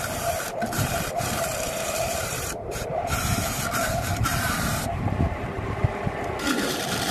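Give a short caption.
Wood lathe running with a hand-held scraping tool cutting the rim of a spinning glued-up bowl blank of sonokeling and petai jawa wood, a steady rasping hiss over the lathe's hum. The cutting breaks off for a moment several times.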